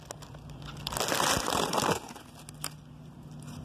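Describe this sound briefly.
Dry leaves and grass crunching and crinkling in four short bursts of rustling, with scattered small crackles and a faint low hum between them.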